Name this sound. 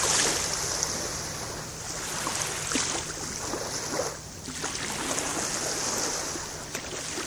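lake waves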